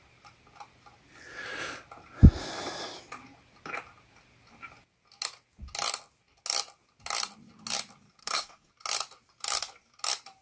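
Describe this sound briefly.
Advance key-wind bedside alarm clock having its alarm mainspring wound by key.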